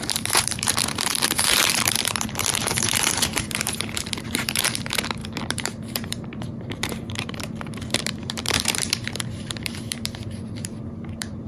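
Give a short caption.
Thin clear plastic jewelry bags crinkling and rustling in irregular bursts as they are handled and pulled open, with a faint steady hum underneath.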